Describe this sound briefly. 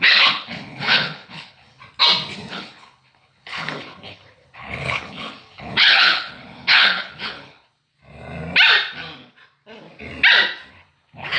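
Siberian husky puppies play-fighting.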